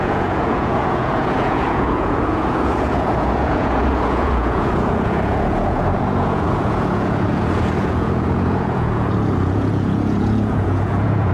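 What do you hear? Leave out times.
City road traffic: cars passing one after another, a steady hum of engines and tyres that swells and fades as each goes by.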